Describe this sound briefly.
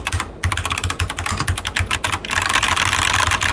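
Typing on a YUNZII KC84 75% mechanical keyboard with Gateron brown switches and double-shot PBT keycaps.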